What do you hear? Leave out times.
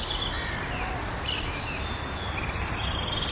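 Birds chirping and calling over steady low outdoor background noise.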